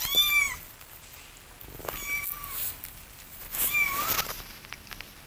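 Kitten meowing: three short, faint, high-pitched meows about two seconds apart.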